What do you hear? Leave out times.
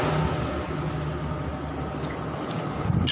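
Metal parts of a scooter's CVT clinking and clicking as the drive belt and pulleys are handled.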